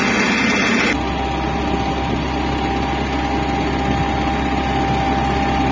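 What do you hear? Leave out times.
Engine of a Hanta F1740C mini asphalt paver running steadily at work.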